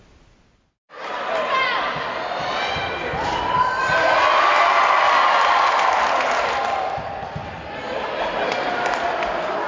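Live sound of an indoor basketball game: the ball bouncing on the gym floor amid overlapping shouts and cries from players and spectators. It starts after about a second of near silence.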